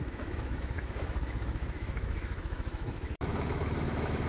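Motorcycle engine running steadily while riding along a rural road. The sound cuts out for an instant about three and a half seconds in, then carries on a little louder.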